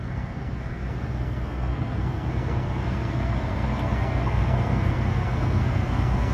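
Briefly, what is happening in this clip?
Trains running past in several short clips.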